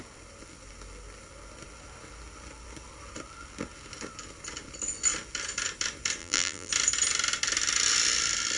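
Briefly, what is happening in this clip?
Irregular mechanical clicks and rattles.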